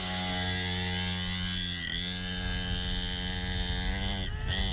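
Small pit bike engine running at a steady high speed, dipping slightly about two seconds in, then revving up near the end.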